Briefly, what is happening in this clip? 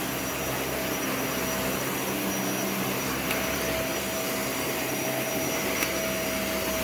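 Dyson vacuum cleaner running steadily over carpet, a continuous motor sound with a steady high whine and a few faint ticks scattered through.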